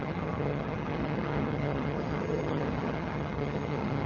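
New York City subway train moving on the track beside the platform: a steady rumble of wheels on rail, with a faint high wheel squeal coming and going.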